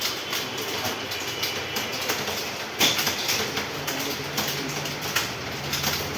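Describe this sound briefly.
Many computer keyboards being typed on at once: a dense, continuous clatter of key clicks from a roomful of typists, with a few sharper keystrokes standing out.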